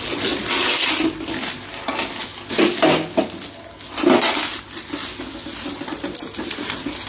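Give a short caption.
Clear plastic wrapping crinkling and tearing as it is pulled off a black metal letter box, with cardboard carton rustling and a few sharp knocks as the box is handled.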